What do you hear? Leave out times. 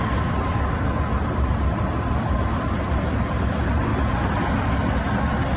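Insects trilling steadily in the trackside weeds.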